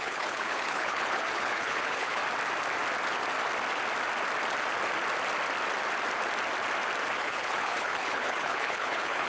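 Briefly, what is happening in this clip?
Audience applauding.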